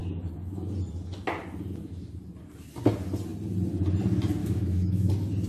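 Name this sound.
rumble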